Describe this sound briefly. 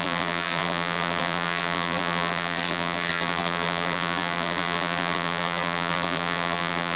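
Wood-Mizer LT40 hydraulic band sawmill running steadily, its engine humming as the band blade saws an oak log.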